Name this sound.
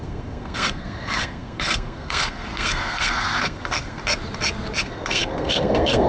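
file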